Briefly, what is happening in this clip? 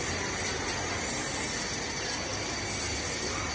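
Continuous biochar carbonization machine running in the plant.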